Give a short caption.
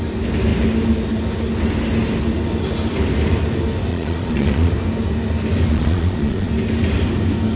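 Fast-moving intermodal freight train rolling past, a continuous heavy rumble with the wheels clicking over rail joints at a regular rhythm.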